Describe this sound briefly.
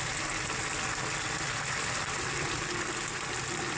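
Pork cubes in their marinade sizzling steadily in a nonstick wok.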